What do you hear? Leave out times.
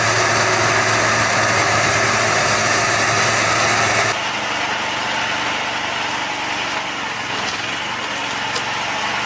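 A tractor-mounted firewood processor's engine and big circular saw running loud and steady as it cuts logs.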